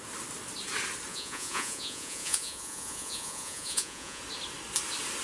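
Garden hose spray gun spraying a jet of water, a steady hiss with a few sharp clicks, with birds chirping in the background.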